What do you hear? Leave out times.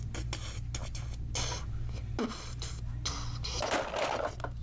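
Hard plastic toy cars clattering and scraping as they are handled.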